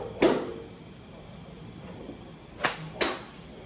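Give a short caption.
Sharp cracks of iron clubheads striking golf balls off mats, four in two pairs.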